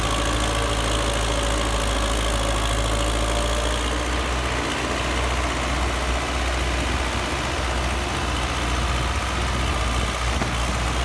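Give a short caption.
Belarus MTZ-50 tractor's four-cylinder diesel engine running steadily under heavy load as it pulls a loaded double-axle sugarcane trailer.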